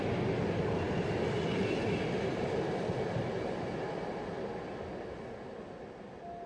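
Passenger coaches of a PKP Intercity train rolling past on the rails, the noise fading steadily as the train moves off. Near the end two short steady tones sound one after the other.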